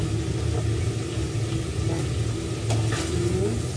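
Food sizzling as it fries in a wok, over a steady low hum, with a faint click about three seconds in.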